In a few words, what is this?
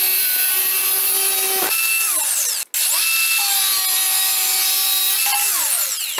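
cordless drill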